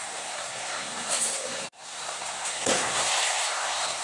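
Chicken curry simmering uncovered in a stainless steel pan, a steady hiss of bubbling sauce as its liquid cooks down. The sound drops out for a moment near two seconds in, and just before three seconds a spatula strikes into the pan as stirring begins.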